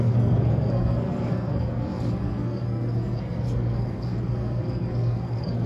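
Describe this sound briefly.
Steady low mechanical hum with a broad hiss over it, like equipment running.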